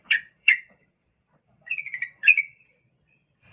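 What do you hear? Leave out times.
Female yellow-vented bulbul (trucukan) calling.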